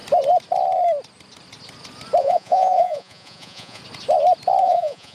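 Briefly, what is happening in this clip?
Spotted dove cooing.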